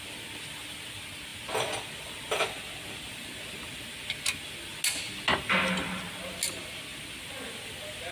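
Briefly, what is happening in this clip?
Steel hand tools, a socket wrench and extension, clinking and knocking against metal while the turbocharger's bolts are worked loose: scattered sharp clicks.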